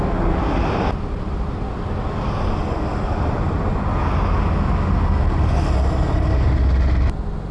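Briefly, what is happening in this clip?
Road traffic.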